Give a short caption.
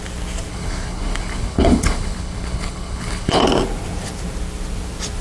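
Handling noise at a workbench: soft rustles and a few sharp knocks.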